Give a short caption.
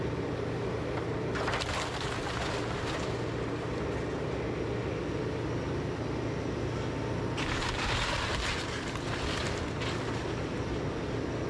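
Takeuchi TB2150 excavator's diesel engine running steadily under load while its arm tears down a house. Timber and roofing crack, break and crash down repeatedly.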